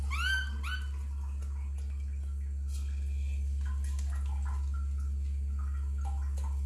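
Baby monkey squealing: two quick cries that rise and then hold, about half a second in, then fainter short whimpers through the rest, over a steady low hum.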